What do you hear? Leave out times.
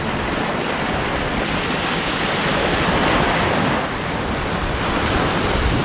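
Small waves breaking and washing up a sandy beach in a steady rush.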